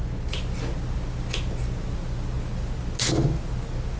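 Scissors snipping through thin autumn olive stems: a few short clicks, faint at first, with one much louder snip about three seconds in. A steady low hum runs underneath.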